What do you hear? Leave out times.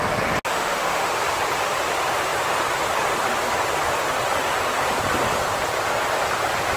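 Fountain jets splashing into their basin, a steady rushing of falling water.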